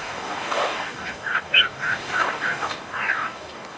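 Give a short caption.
A songbird singing outdoors.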